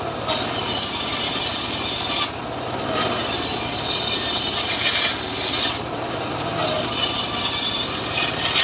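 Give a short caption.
Homemade circular saw bench ripping freshly felled leucaena (lamtoro) wood into planks. The blade cuts steadily.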